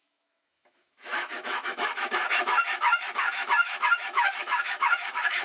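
Flat hand file rasping back and forth on the cut edge of a fiberglass enclosure, in quick repeated strokes of about three to four a second, starting about a second in. This is the final hand-finishing of a heat-sink opening to a tight fit.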